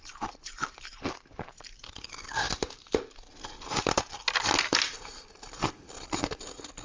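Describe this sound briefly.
Freezer frost being bitten and chewed close to the microphone.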